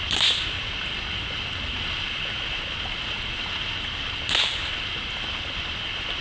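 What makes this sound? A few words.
air rifle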